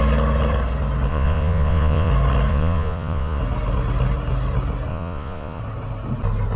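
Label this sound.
diesel engine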